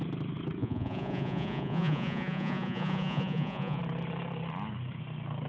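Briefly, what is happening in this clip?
Motocross bike engine running and revving, its pitch rising and falling.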